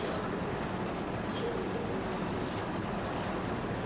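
Crickets chirping in one steady high-pitched trill over a hiss of hall noise.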